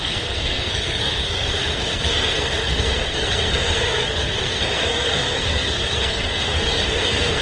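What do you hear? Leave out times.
Wind rushing over the microphone of a GoPro Hero3+ on a moving motor scooter, a steady low rumble and hiss with the scooter's engine and road noise running underneath.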